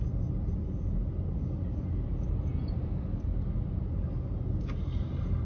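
Steady low rumble of car cabin noise, the engine and road noise of a car heard from inside, with one sharp click about four and a half seconds in.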